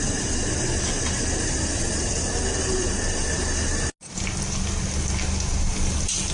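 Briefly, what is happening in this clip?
A steady hiss.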